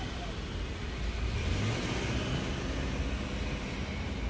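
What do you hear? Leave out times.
Street traffic: a steady rumble of engine and tyre noise.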